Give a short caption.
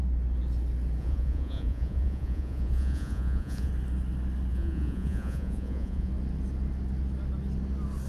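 Motorcycle engine running steadily at cruising speed, with wind rushing past the microphone.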